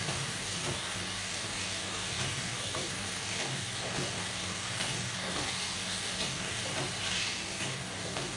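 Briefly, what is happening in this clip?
Vibratory parts feeder running: a steady low electromagnetic hum under a constant hiss, with small plastic parts rattling and clicking along the feed track.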